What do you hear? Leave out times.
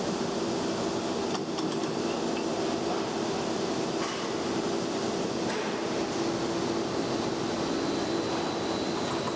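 Metalworking press running steadily while its ram works a steel coupler sleeve.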